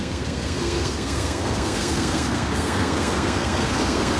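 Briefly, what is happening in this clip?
CN freight train of tank cars rolling past: a steady rumble of steel wheels on the rails with scattered clicks.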